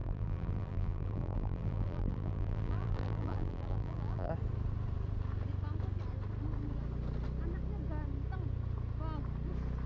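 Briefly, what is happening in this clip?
Small motorcycle engine running while riding.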